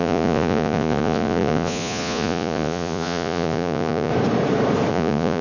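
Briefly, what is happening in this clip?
Form-fill-seal packaging machine running with its printed film advancing: a steady machine din.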